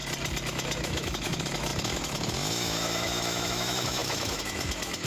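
Romet Pony 301 moped's small two-stroke engine running hard under a burnout, the rear wheel spinning on the dirt; about halfway through it revs up, its pitch rising and holding for over a second before dropping back.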